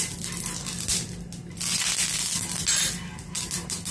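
Silicone brush sweeping ghee over a hot nonstick tawa, the ghee sizzling in two swells of hiss as the strokes go over the pan, with a few light clicks of the brush on the pan.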